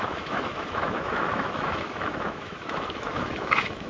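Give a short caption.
Wind buffeting the microphone of a mountain bike moving at speed, over the rumble of its tyres rolling on a dirt and gravel path and the bike rattling.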